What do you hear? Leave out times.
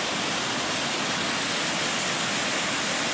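Mountain creek rushing over rocks: a steady, even rush of water.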